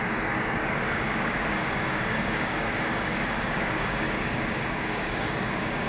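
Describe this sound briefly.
WAG-9HC electric locomotive standing with its auxiliaries running: a steady rushing hum of blowers and cooling fans.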